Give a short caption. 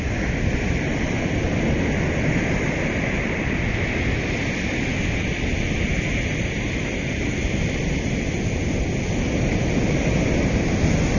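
Atlantic surf breaking on a sandy beach, a steady wash of waves, with wind buffeting the microphone in a low rumble.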